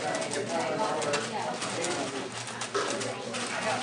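Indistinct chatter of several voices in a large room, with many quick, irregular clicks from a 4x4 puzzle cube being turned.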